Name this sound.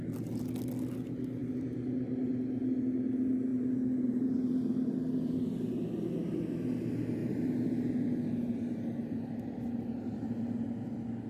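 engine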